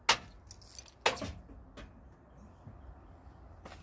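Hammer blows on the metal of a 2010 Ford Crown Victoria's rear end as it is knocked loose for removal: two sharp strikes about a second apart, then a lighter one.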